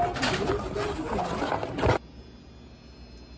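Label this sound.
washing machine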